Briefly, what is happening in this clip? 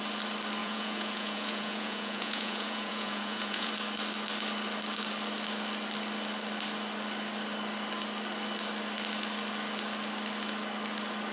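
MIG welding arc crackling and spattering steadily as a vertical-up weld is run on steel plate.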